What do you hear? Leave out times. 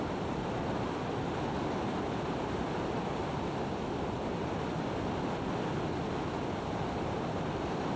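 Steady rush of wind over an action camera's microphone at about 60 mph. It is a constant noise with no engine note standing out.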